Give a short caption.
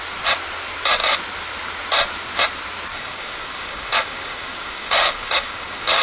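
Loud steady hiss with frequent irregular crackling clicks and a faint steady whine underneath, like static.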